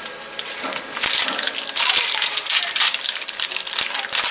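Wrapper of a baseball card pack being torn open and crinkled by hand: a dense run of crackles, heaviest from about a second in.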